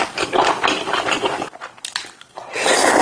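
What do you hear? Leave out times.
Close-miked mouth eating: wet chewing of spicy sausage stew and bean-sprout bulgogi, a rapid run of smacks and clicks.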